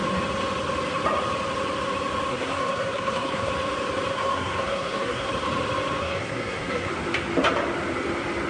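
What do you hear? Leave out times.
Veneer peeling line machinery running: a steady electric motor whine over a mechanical hum.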